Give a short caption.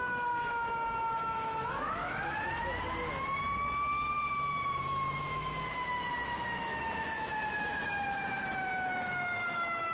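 Fire apparatus siren, a mechanical wind-up siren of the kind FDNY rigs carry, sounding in long slow wails.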